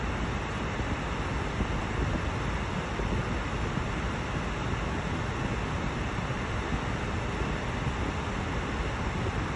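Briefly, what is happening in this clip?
Steady rushing road and tyre noise inside a car's cabin while driving at highway speed.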